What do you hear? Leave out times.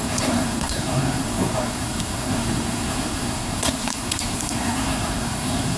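Scissors snipping through a sheet of grid paper.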